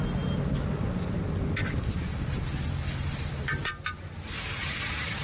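Egg frying on a hot flat iron tawa while a metal spatula scrapes and taps the pan a few times. About four and a half seconds in, a loud sizzling hiss rises as liquid from a squeeze bottle hits the hot pan, then cuts off sharply.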